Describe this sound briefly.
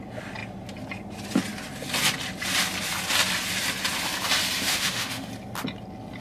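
A person chewing a mouthful of burger.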